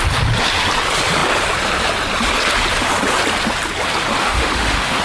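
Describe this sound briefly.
Wind buffeting the microphone in heavy gusts, over a steady wash of small waves lapping on the shore.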